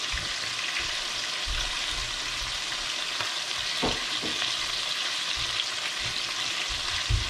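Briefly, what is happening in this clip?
Flour-coated chicken pieces deep-frying in hot oil in a stainless steel pot, a steady even sizzle.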